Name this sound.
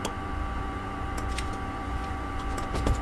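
hum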